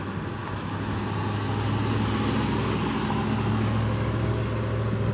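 Ram 1500 pickup's 5.7-litre HEMI V8 running at low speed as the truck drives past, a steady low engine hum that grows louder as it comes close and eases off as it pulls away. A brief sharp click near the end.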